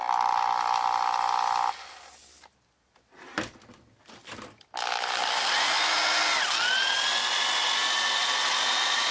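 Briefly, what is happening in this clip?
Hand drill spinning a 2-inch ball cylinder hone in a steam engine cylinder bore lubricated with WD-40.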